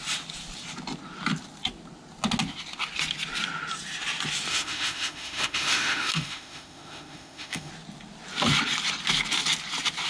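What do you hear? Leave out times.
Water pump pliers working at the plastic quick-connect fitting of an automatic gearbox's oil cooler line: faint scraping and rustling of tool and gloves on the fitting, with several sharp clicks.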